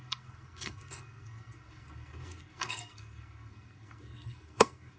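Small clicks and taps of hard phone parts being handled by hand, with one sharp click about four and a half seconds in, over a low steady hum.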